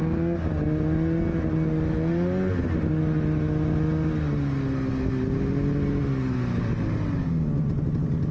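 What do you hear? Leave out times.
Arctic Cat two-stroke snowmobile engine running under way, its revs rising and falling repeatedly as the throttle is worked.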